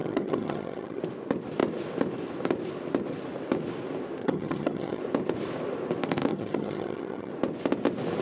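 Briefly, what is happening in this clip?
Fireworks display in full barrage.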